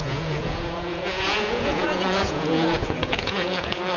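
Rally car engine running hard on the stage, its revs rising and falling, with spectators talking over it.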